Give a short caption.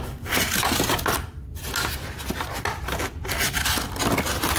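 Plastic toy train track pieces being worked loose from a tight styrofoam packing tray: irregular sharp clicks and scraping, rubbing noise of plastic against foam.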